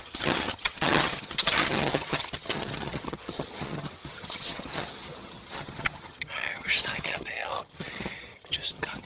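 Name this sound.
footsteps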